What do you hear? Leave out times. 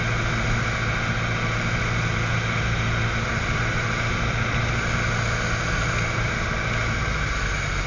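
Single-engine light aircraft's piston engine and propeller droning steadily inside the cockpit, mixed with airflow noise, on approach and touchdown.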